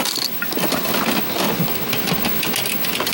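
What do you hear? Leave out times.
Irregular knocks and metallic clatter of gear being handled: a Bren light machine gun set down on its bipod and a metal magazine box opened, with magazines lifted out. Footfalls and rustling on dry grass mix in.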